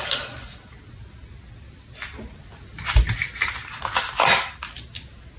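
Tarot cards being handled on a table: a card is drawn from the deck and laid down, with a few soft slides and taps, one dull tap about two and a half seconds in and the sharpest sound about four seconds in.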